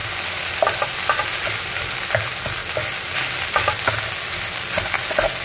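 Fried rice with minced meat and carrot sizzling in a frying pan while a wooden spatula stirs and tosses it, with irregular scrapes and taps against the pan.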